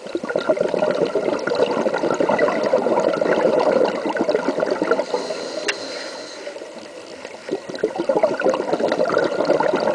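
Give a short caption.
Scuba diver's breathing heard underwater.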